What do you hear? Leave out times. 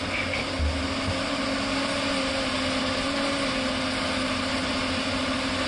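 Diesel engine of a Hyundai R215L Smart Plus crawler excavator running steadily under hydraulic load as it digs and loads rock, its pitch wavering briefly now and then. A few short knocks come through.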